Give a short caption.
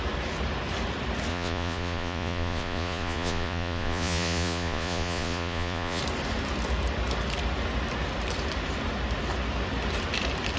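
Soft rustling and pattering of loose potting soil being pushed and pressed by hand into a plastic nursery pot, over a steady background hiss and hum.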